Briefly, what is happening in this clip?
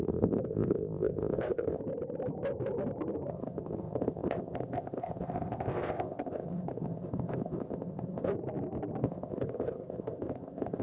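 Steady, muffled mechanical drone heard underwater, with scattered faint clicks and bubbling from the diving helmets.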